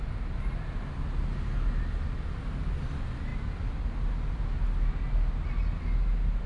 內湖區港富里, Taipei City - in the Park
Sitting in the park, Fireworks sound, Footsteps, Aircraft flying through, Traffic Sound
Please turn up the volume a little. Binaural recordings, Sony PCM D100+ Soundman OKM II
Taipei City, Taiwan, 12 April 2014